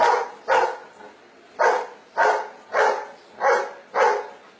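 A dog barking seven times, counting out its answer to "four plus three": two barks in quick succession, a pause of about a second, then five more evenly spaced barks.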